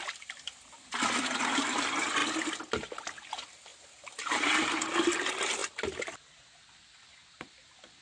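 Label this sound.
pouring water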